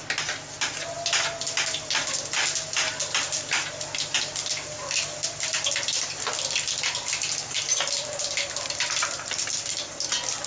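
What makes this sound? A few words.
frying spices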